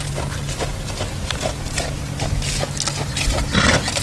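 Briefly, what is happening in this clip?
A molly mule's hooves striking sandy arena footing as she is ridden at a jog, a run of quick hoofbeats.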